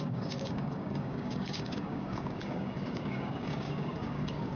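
Clear plastic protective film being peeled off a phone's adhesive gasket: faint crinkling with scattered small clicks and ticks.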